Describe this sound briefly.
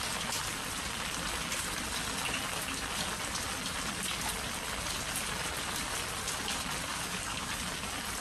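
Steady rain falling on glazed earthenware jangdok crocks and their lids, with scattered single drops ticking on the pottery.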